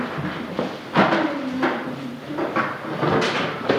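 Classroom noise: indistinct voices and several sharp knocks and bumps of students moving about.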